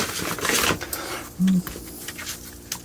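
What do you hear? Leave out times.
Skunk foraging on wooden deck boards strewn with seed and peanuts.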